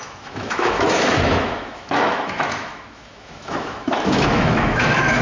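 Two thumps as the quad is pushed through a doorway. About 4 s in, a sectional garage door starts rolling up with a steady running sound.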